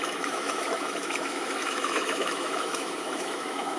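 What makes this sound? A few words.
ship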